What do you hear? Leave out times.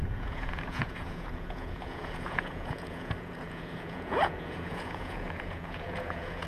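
Wind buffeting a GoPro's microphone in a low, steady rumble.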